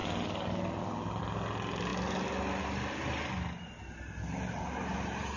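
School-bus monster truck's engine running as it drives around, a steady low drone that dips briefly about three and a half seconds in.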